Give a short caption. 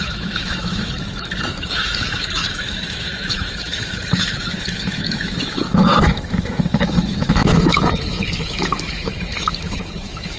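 Muffled underwater water noise picked up by a GoPro in its waterproof housing, with about six sharp knocks or splashes scattered through it.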